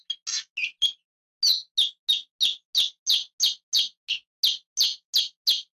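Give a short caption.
Long-tailed shrike calling.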